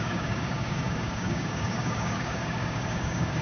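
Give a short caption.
Steady engine and road noise of a moving vehicle heard from inside the cab, a low even hum.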